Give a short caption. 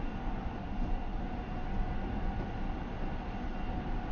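Nagoya Municipal Subway 3000-series train running over a steady rumble of wheels on rail.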